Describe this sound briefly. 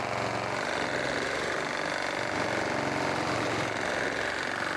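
JLD cordless reciprocating saw with a wood-cutting blade, sawing through a thick wooden beam. It runs steadily under load throughout.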